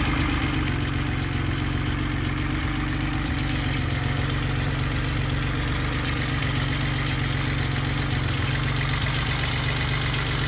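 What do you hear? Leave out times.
Car engine and exhaust of a BMW 327i idling steadily, with a low, even exhaust note.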